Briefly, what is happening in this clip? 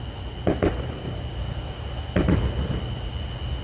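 Distant fireworks display.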